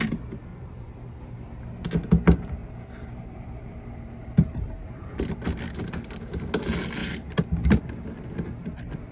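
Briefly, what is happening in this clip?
Ratchet with a 12 mm socket working a grab-rail bolt loose: short bursts of clicking and metal clinks, a few at a time.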